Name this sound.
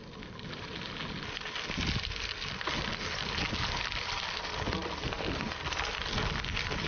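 bicycle tyres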